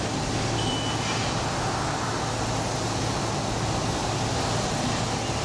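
Steady, loud machinery noise: a dense, even hiss with a constant low hum beneath it and a brief faint high whine about half a second in.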